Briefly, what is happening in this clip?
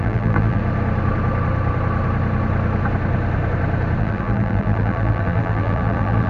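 David Brown 780's three-cylinder diesel engine running steadily under load while pulling a two-furrow plough.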